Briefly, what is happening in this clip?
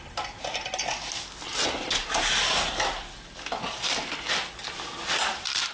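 A wheel and tyre being fitted to a front disc-brake hub: scattered metal clinks and knocks as the wheel goes on and lug nuts are threaded onto the studs.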